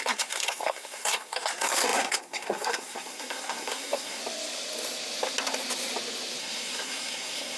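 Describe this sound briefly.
Hand ratchet wrench clicking in quick runs as nuts are backed off on a car's rear body panel, with scattered metal clinks.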